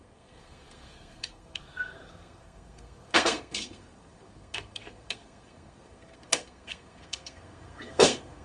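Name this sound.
cordless drill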